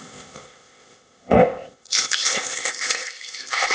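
A sharp knock about one and a half seconds in, then chicken broth pouring steadily from a glass measuring cup into a mixing bowl of cream of chicken soup.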